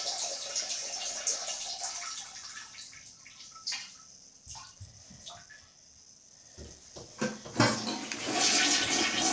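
Toilet flushing: a sudden rush of water that fades over about six seconds, followed by a few light knocks, then water rushing loudly again about seven and a half seconds in.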